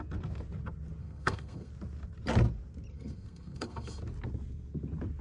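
Plastic clicks and knocks of a sit-on-top kayak's bow hatch being unlatched and swung open, with one louder knock near the middle, over a steady low rumble.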